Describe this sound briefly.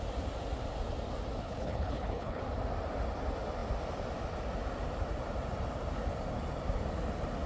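Steady road traffic noise from nearby bridges.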